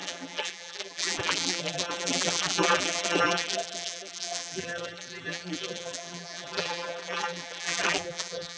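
Footsteps and dry scrub brushing and snapping against legs and a backpack as people walk through thick brush, with the loudest rustles about one to three seconds in. Faint talking in the background through the middle.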